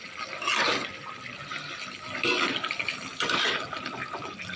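A utensil stirring and scraping in a steel wok of wet, saucy fish: three short scraping bursts about 1, 2.3 and 3.3 seconds in.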